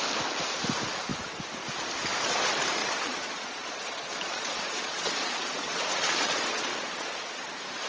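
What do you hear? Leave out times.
Sea waves breaking and washing over shoreline rocks.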